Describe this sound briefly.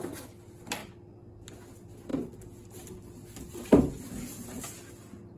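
Cardboard laptop packaging and its plastic-sleeved contents being handled on a table: scattered knocks and thumps as box pieces are moved and set down.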